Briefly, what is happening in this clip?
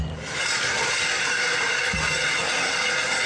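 Steel prowler sled loaded with a weight plate dragged by a rope over asphalt.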